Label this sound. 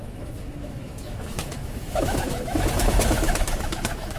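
pigeon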